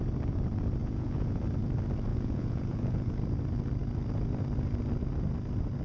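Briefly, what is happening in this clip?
2001 Harley-Davidson Softail Deuce's 88-cubic-inch V-twin running through Vance & Hines baffles at steady highway cruise, with wind rush. The engine note eases and picks up slightly a few times.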